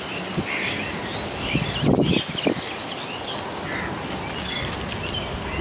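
Rural outdoor ambience full of birds chirping and calling, with a brief low thump about two seconds in.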